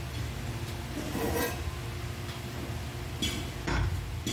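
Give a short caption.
Metal spatula scraping and clinking irregularly against a metal kadai as chilli powder and spices are stirred into frying mushrooms, with a low sizzle underneath.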